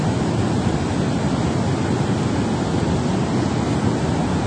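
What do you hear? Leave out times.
Steady rushing of water pouring out of a dam spillway into the turbulent tailwater below, an even unbroken roar.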